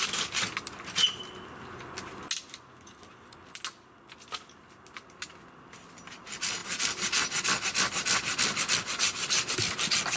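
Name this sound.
hand saw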